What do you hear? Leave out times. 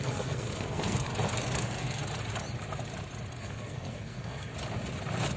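Hyundai Grand i10 hatchback driving slowly over a badly broken dirt road, heard from inside the cabin. Engine and tyres make a steady low rumble, with scattered knocks and rattles as the car goes over ruts and stones.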